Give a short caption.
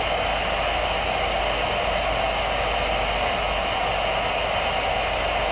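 CB radio receiver hissing steady static through its speaker, with no station coming through on the channel.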